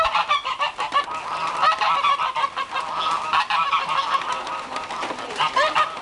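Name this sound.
waterfowl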